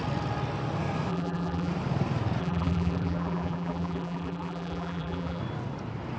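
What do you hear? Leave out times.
Street traffic.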